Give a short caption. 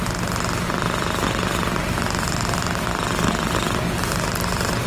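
Domestic cat purring steadily with the microphone pressed into its fur.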